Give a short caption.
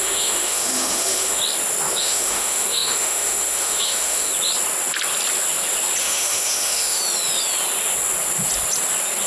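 A steady, high-pitched evening insect chorus of crickets and other insects, with scattered short bird chirps.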